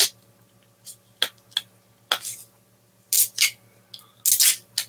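About eight short, sharp clicks and ticks at irregular intervals, a couple of them slightly longer and scratchier, over a faint steady hum.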